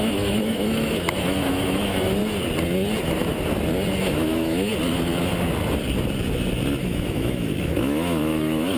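KTM 250 SX-F four-stroke single-cylinder motocross engine at race throttle, revving up and down as the rider works the throttle and gears, with quick rapid rises and falls about halfway through and near the end.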